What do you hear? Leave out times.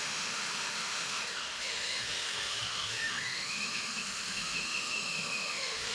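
Cordless drill turning a long auger bit into a log wall, boring a hole through the log.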